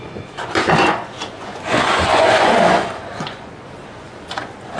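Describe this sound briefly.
Plastic tub being handled on a wooden workbench: a few sharp knocks.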